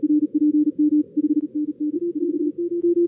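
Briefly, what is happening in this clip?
Simulated fast Morse code (CW) signals from a contest practice simulator, heard over band-limited receiver hiss.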